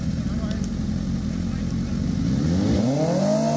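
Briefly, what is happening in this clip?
Two sport motorcycles at a drag-race start line: engines idling with a deep rumble.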